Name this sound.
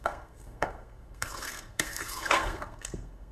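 ladle stirring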